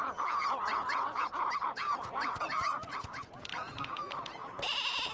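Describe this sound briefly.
A goat bleating over and over, a string of wavering calls.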